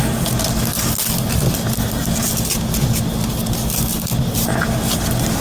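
Hands knotting a length of fabric ribbon: faint scattered rustles and a few small ticks, over a steady low hum.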